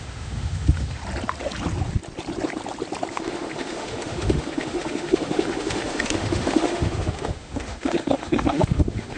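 Water pouring and trickling off the hillside through an inlet into the canal, a steady splashing with many small drips and ticks.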